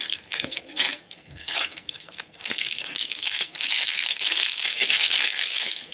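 Clear plastic packaging sleeve crinkling as a small device is pulled out of it and its cardboard box is handled. Scattered light taps and rustles at first, then steady dense crinkling from about two and a half seconds in, stopping shortly before the end.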